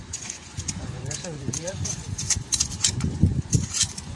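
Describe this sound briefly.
Long metal tongs clicking and scraping against clam shells and gravel as clams are set one by one into a bed of hot gravel: a scatter of light, irregular clicks.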